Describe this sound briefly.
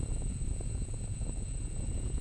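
Hexacopter's electric motors and propellers in steady flight, heard from its onboard camera: a steady high-pitched whine over a rumble of wind buffeting the microphone.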